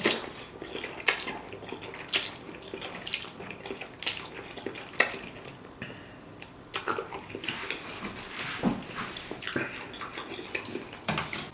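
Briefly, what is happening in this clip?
A person eating spicy noodles close to the microphone, slurping and chewing with wet mouth sounds. Many short, sharp clicks and smacks come at an irregular pace.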